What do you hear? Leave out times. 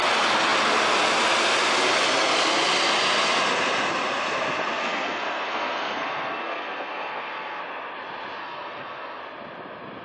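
Boeing 787 Dreamliner's twin turbofan jet engines on landing approach, passing low overhead with gear down.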